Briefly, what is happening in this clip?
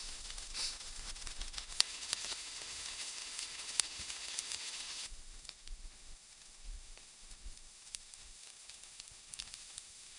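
Sausage and tomato sauce sizzling loudly in an oiled pan over a campfire.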